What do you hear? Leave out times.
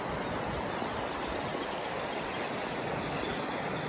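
Steady rush of flowing river water, with a few faint, short, high bird chirps.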